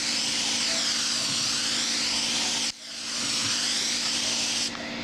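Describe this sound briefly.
Compressed-air spray gun hissing steadily as it sprays clear coat.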